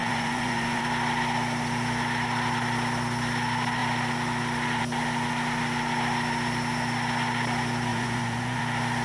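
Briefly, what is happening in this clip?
A steady, unchanging mechanical drone: a constant low hum with fainter higher whirring bands, like an engine or motor running evenly.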